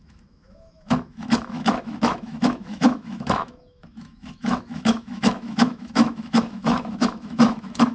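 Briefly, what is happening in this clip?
Hand saw cutting through 1-inch PVC pipe.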